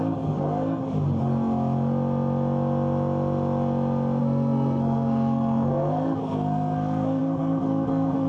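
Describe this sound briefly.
Pickup truck's engine held at high revs during a burnout, spinning its rear tyres in heavy smoke.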